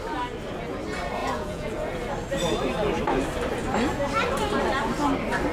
Sartène place du village
Captation : ZOOM H6
26 July 2022, 16:00